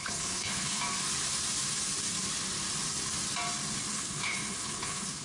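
Finely chopped onions sizzling in hot pork lard in a stainless-steel pressure cooker, stirred with a wooden spoon that clicks and scrapes against the pot several times. The sizzling dies down near the end.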